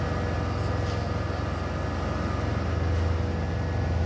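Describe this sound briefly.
Heavy diesel machinery running steadily: a ready-mix concrete truck discharging and a Somero laser screed working. A low engine hum is joined by a thin whine through much of the stretch.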